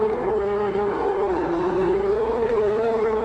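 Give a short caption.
ZMR250 racing quadcopter's four brushless motors and propellers whining, heard close from the onboard camera.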